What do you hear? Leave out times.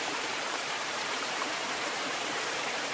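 Continuous rushing water, an even hiss with no separate wave surges swelling and falling away.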